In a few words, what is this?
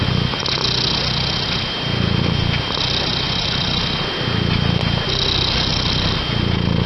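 cat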